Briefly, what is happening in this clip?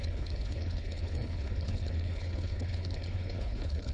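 Yamaha Super Ténéré's parallel-twin engine running low and steady at slow speed down a very rough gravel track, with rattling from the ride over the stones.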